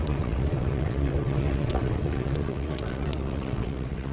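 Steady low rumble of an airport moving walkway and the terminal hall around it, with a few faint clicks scattered through.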